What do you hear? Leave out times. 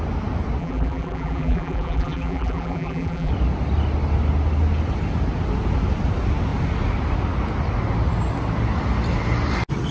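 City street ambience: a steady low hum of road traffic with cars passing.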